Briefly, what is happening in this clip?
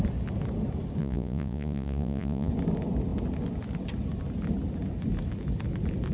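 Thunder rumbling.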